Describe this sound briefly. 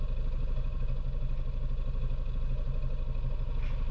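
ATV engine idling steadily, heard from a camera on the front-mounted magnetic sweeper.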